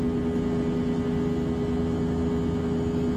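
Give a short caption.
Steady cabin drone of a Southwest Boeing 737 in flight, heard inside the passenger cabin: jet engines and rushing air, with a low hum that carries two steady tones.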